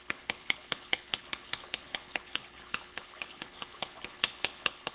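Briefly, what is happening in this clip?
Tap water pouring into a stainless steel pot of hard-boiled eggs in a sink, splashing steadily.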